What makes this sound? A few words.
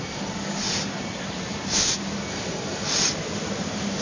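steam locomotive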